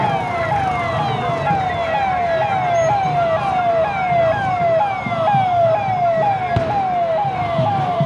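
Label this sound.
police siren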